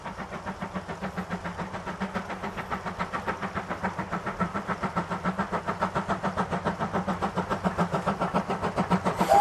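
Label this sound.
steam locomotive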